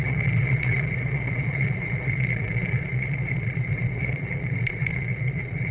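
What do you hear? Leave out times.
Motorcycle engine running at a steady pitch while riding.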